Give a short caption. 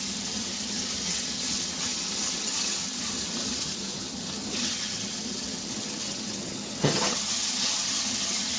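Halved rabbit hearts frying in a nonstick pan: a steady sizzle.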